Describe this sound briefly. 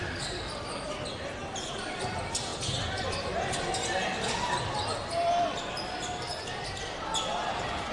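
Live game sound of a basketball being dribbled on a hardwood court in a large arena hall, with indistinct voices of crowd and players throughout.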